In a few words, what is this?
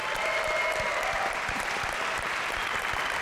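applause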